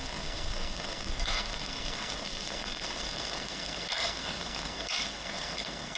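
Ground longaniza sausage meat with sofrito, peppers and garlic sizzling in a hot pan while a metal spoon stirs and breaks it up. The spoon scrapes the pan about five times over the steady frying hiss.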